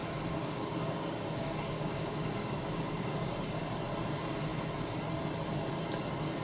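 Steady low hum of room background noise with a few faint steady tones, like a running fan or air-conditioning unit, and a faint tick about five and a half seconds in.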